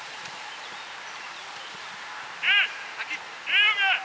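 Two short shouted calls from footballers on the pitch, one about three seconds in and another near the end, over a steady hiss.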